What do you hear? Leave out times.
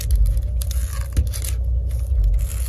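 Old screen adhesive tape being scraped and peeled off the edge of an iPad's aluminium housing with a pry tool: irregular short, scratchy scrapes and tearing strokes over a steady low hum.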